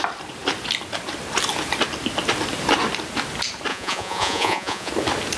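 Eating sounds: chopsticks clicking and scraping on plates while picking up seasoned vegetable salad, with chewing. Near the end someone sips broth from a bowl.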